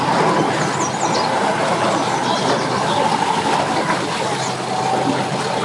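A 115 hp outboard motor on a pontoon boat running in gear under throttle, a steady engine drone with prop wash churning the water.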